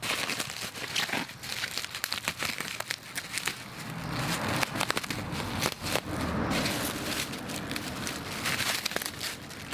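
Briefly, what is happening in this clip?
Bubble wrap and plastic film crinkling and crackling as they are cut and pulled apart by hand, with a steady run of small crackles.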